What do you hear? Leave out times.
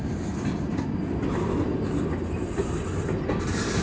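Freight train's covered hopper cars rolling past close by: a steady low rumble of steel wheels on rail with scattered clicks over the rail joints.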